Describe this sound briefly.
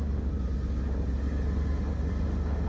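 Can-Am Outlander 1000 ATV's V-twin engine running steadily as it rides along a dirt trail, heard from on board.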